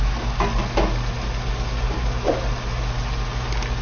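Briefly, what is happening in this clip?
Mushroom and tomato sauce simmering in a wok, bubbling and popping softly over a steady low hum.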